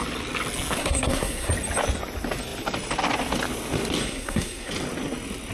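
Mountain bikes on a dirt trail: tyre noise with scattered irregular clicks and knocks of parts rattling.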